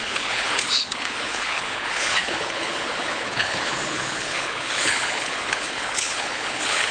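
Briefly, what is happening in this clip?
Ice skate blades scraping and carving the ice in a steady rush of noise, with scattered sharp clacks of hockey sticks and puck.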